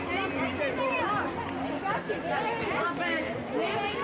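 Several children's voices calling and chattering over one another, high-pitched and overlapping, with no clear words.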